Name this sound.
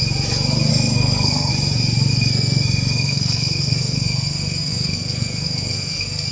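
insects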